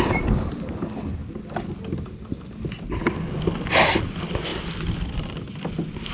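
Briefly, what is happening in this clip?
Baitcasting rod and reel being handled in a kayak: small clicks and ticks.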